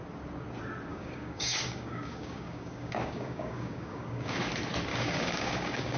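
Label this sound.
plastic bag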